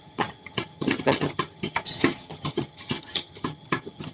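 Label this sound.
hand tools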